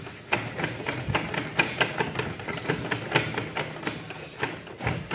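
Steel wire held in pliers being pushed and worked into a refrigerator's blocked defrost drain hole, giving irregular metallic clicks and scrapes several times a second.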